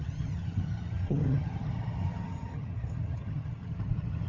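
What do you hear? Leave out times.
Pickup truck with a snow plow running while pushing snow.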